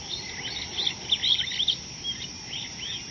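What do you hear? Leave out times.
Natural outdoor ambience: many short bird chirps and calls, coming thick and fast, over a steady high-pitched insect drone.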